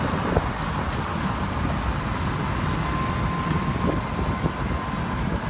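Steady road traffic noise from cars circling the roundabout, heard from a moving open rickshaw, with a faint steady whine.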